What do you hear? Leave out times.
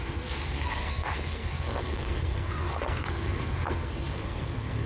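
Steady high-pitched insect chorus, several pitches humming at once.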